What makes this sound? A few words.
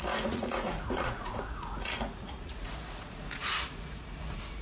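screwdriver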